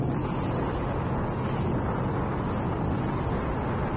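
Speedboat under way: a loud, steady rush of wind buffeting the microphone and water against the hull, with the boat's motor running beneath it.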